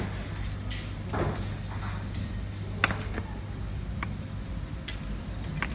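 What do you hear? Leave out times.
Handling noise from a pipe inspection camera reel and its cable.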